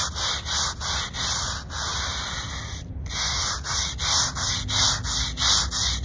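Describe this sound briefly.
Hand-held bristle scrub brush scrubbing the face of a stone headstone in quick, rhythmic back-and-forth strokes, stopping briefly a few times.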